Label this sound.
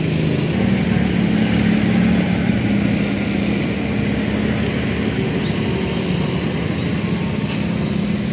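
road traffic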